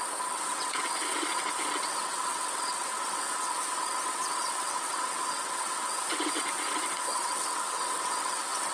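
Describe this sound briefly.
A steady chorus of summer insects: an unbroken high-pitched drone.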